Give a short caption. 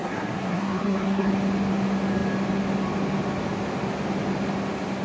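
Steady hum of a Hokuriku Shinkansen train standing still at the platform, its on-board equipment running: a constant low drone under an even hiss.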